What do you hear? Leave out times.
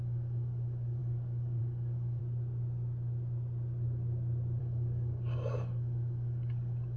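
A steady low hum throughout.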